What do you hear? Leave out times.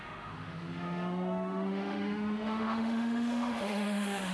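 Straight-piped V10 engine of an Audi R8 LMS Ultra GT3 race car at racing speed, its pitch climbing and dropping in steps with the gear changes.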